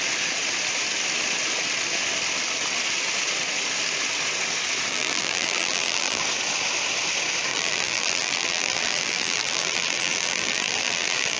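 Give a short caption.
Water gushing steadily out of a borewell pipe and splashing onto the ground in a continuous rush: the well is overflowing after days of continuous rain.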